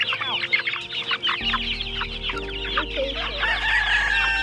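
A flock of young chickens peeping nonstop: many short, falling chirps overlapping. About one and a half seconds in, a low steady hum joins underneath.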